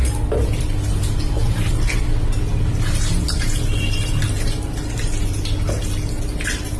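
Cold water poured from a glass jug onto paneer curds in a muslin cloth over a strainer, splashing and trickling through, rinsing out the lemon's acidity. A few clicks come near the start, and the pouring is loudest in the middle before easing off.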